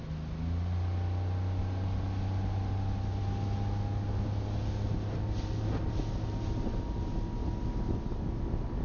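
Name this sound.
outboard motor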